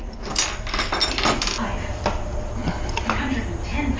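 Light metallic clinks and taps of engine parts and hand tools being handled, several short sharp clicks over a low steady hum.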